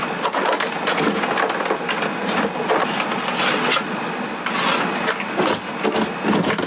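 A Rainman watermaker control panel and its cables being handled and pushed into a cut-out in a cabinet: rustling and rubbing with many short knocks and clicks as the plastic panel bumps and scrapes into place.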